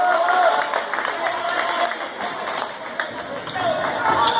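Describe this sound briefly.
Basketball dribbled on a hardwood gym floor, its bounces echoing in the hall, over the voices of players and spectators.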